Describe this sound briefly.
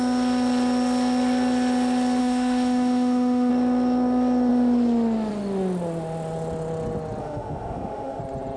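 Nitro glow engine and rotor of a Raptor 90 SE radio-controlled helicopter with an Agusta A109 scale body, running at a steady pitch in the hover.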